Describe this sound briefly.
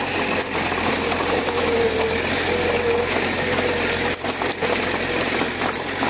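Komatsu crawler bulldozer at work: its diesel engine running steadily, with a faint whine that comes and goes and a few sharp metallic clanks.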